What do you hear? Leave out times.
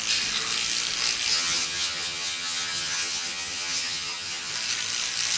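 Battery-operated electric toothbrush running steadily while it brushes a dog's teeth.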